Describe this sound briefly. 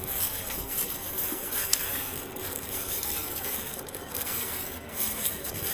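Soft rustling of a clear plastic food glove and squishing of rice as a hand mixes food in a styrofoam box, a few faint crinkles now and then over a steady background hiss.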